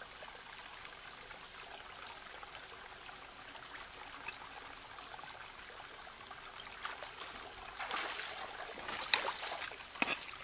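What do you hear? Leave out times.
Shallow stream water trickling among rocks.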